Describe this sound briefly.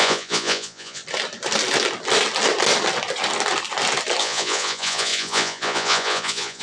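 Thin clear plastic bag crinkling irregularly as hands work it open and pull a plush toy out.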